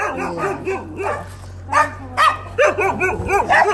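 Several dogs barking at once, overlapping at different pitches, as they chase off a passer-by; the barks grow louder and sharper from about halfway.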